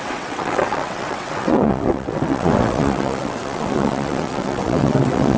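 Thunder from an approaching thunderstorm: a low rumble builds, a sharp loud clap breaks just under two seconds in, then long rolling rumbles follow.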